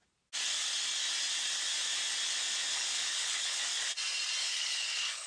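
Reciprocating saw cutting steel angle iron: a loud, steady rasping noise that starts about half a second in, falters for an instant around four seconds, and drops quieter near the end.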